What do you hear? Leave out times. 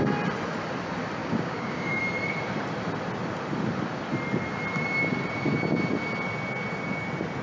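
Double-stack container cars of a freight train rolling over a steel girder railway bridge: a steady rumble and clatter of wheels on rails.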